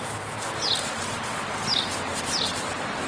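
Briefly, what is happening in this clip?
Lemon half coated in baking soda scrubbed on a cloudy plastic headlight lens: a steady rubbing hiss.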